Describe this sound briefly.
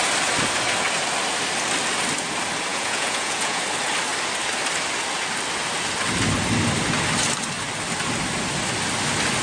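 Heavy rain falling steadily during a thunderstorm, growing stronger.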